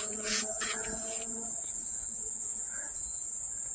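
Steady, unbroken high-pitched drone of insects in leafy woods.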